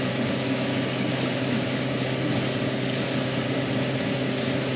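Motorboat running at speed: a steady engine drone under a constant rush of noise, with no change in pace.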